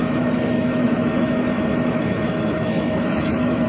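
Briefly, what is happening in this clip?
Steady machine hum with a hiss behind it, holding two constant tones and never changing.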